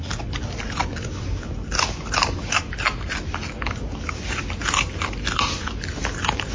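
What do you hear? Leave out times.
A golden retriever puppy crunching and chewing pieces of raw carrot, with irregular crisp crunches.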